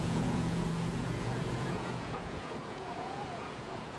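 Safari ride truck on the move: steady road and wind noise with a low engine hum that fades out about two seconds in, and faint voices in the background.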